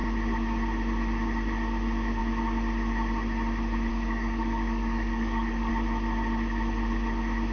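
Steady background hum made of several constant tones over a faint hiss, unchanging throughout.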